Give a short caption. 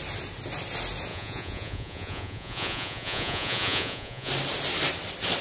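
Thin plastic bag crinkling and rustling as it is handled and pulled away from a pile of fresh greens.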